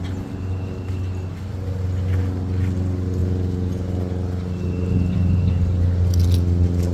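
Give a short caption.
An engine running with a steady low hum that grows gradually louder.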